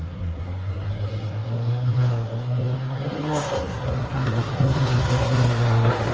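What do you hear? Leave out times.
Turbocharged car engine running under way, steadily getting louder.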